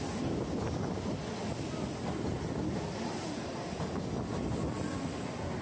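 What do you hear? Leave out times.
N700A-series Shinkansen train pulling into the station platform at low speed: a steady rumble of wheels on rail as the cars slide past.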